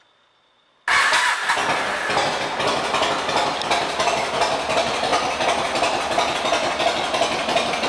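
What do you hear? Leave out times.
After a few faint clicks.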